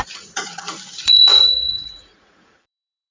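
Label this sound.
spoon stirring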